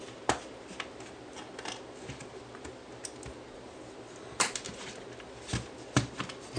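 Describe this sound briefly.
Plastic battery-charger case being taken apart by hand on a wooden workbench: scattered light clicks and taps as small screws are taken out and handled.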